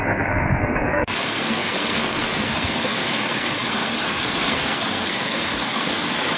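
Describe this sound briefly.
Small mountain stream rushing and splashing over mossy rocks, a steady rush of water.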